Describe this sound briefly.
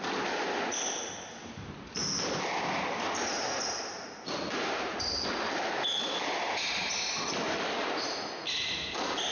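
Squash rally: the ball struck by rackets and smacking off the court walls again and again, each hit echoing in the enclosed court, with short high squeaks of shoes on the wooden floor.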